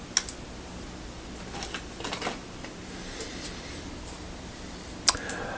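Light scattered clicks and taps from a pair of metal snap ring pliers being handled in gloved hands: one click just after the start, a few about two seconds in, and a pair near the end.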